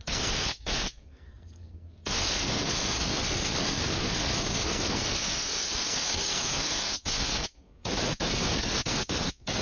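Compressed air hissing out of a gravity-feed spray gun run off a Truper COMP-KIT25 compressor as the trigger is pulled: a few short blasts, then one long blast of about five seconds starting about two seconds in, then two more short ones. The gun is being test-fired with air only to check that the new kit works.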